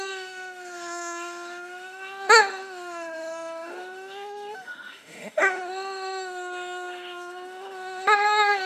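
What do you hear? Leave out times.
A Staffordshire bull terrier howling.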